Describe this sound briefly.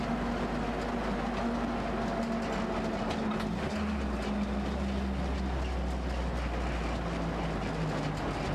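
Vintage military Jeep engine running as it drives along.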